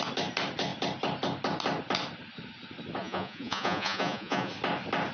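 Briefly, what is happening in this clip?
Chisel being hammered into a wooden base, chopping out a round hole.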